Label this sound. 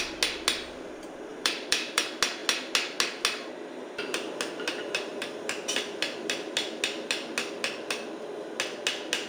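hammer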